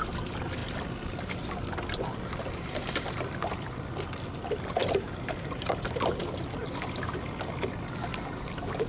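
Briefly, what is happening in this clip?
Small waves lapping against the side of a boat's hull, with irregular light slaps and knocks, over a steady low hum.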